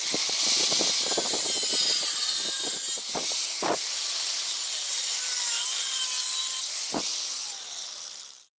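Hand work on a steel plate clamped in a bench vise: a steady scraping, rasping noise with a cluster of small clicks early on, and sharp knocks about three seconds in, again half a second later, and near the end.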